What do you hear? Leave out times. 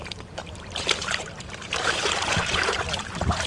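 Shallow lake water sloshing and splashing around hands and a wet weigh sling as a large fish is released.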